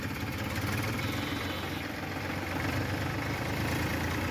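Tractor's diesel engine running steadily as the tractor drives along the road, heard from the driver's seat.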